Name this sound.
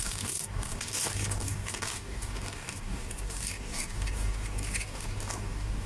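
plastic packaging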